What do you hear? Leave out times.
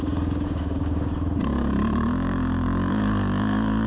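Yamaha Raptor 700R quad's single-cylinder four-stroke engine, breathing through a full CT Racing exhaust, running under way with the revs climbing and dropping several times as the throttle is worked.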